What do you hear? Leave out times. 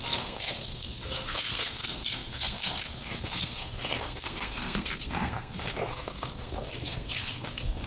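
Foaming soap solution sputtering and crackling out of a hose and brush of a homemade foaming car-wash system, a continuous fizzy hiss full of small pops.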